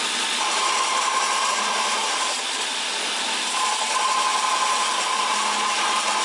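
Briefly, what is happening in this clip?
Sorby ProEdge belt sharpener running, its 120-grit abrasive belt grinding a bowl gouge held in a jig.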